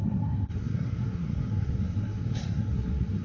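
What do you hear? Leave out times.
Steady low rumble of a Boeing 787 Dreamliner in flight or on the move, heard from inside the cabin.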